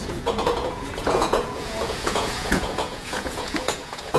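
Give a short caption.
Small two-door refrigerator knocking and rattling as it is hoisted, tilted and settled onto a man's chin.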